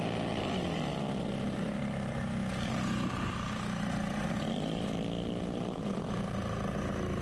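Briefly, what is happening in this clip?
Mini bike engine running hard, heard close up from the bike itself, its pitch rising and falling several times as the rider opens and closes the throttle, with wind noise over the microphone.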